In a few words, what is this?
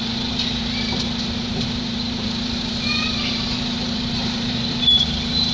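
street traffic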